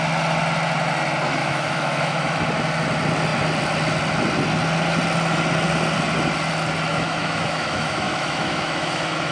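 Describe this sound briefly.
John Deere 8330 tractor's diesel engine running steadily as the tractor pushes and packs corn silage on the pile.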